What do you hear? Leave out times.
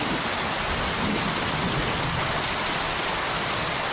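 Steady rain, a dense even hiss. Low rumbles of distant thunder come through it several times.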